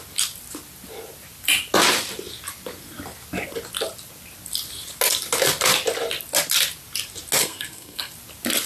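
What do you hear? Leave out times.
Chewing and crunching of crispy fried chicken and french fries, with irregular sharp crackles as the breaded skin is torn apart by hand.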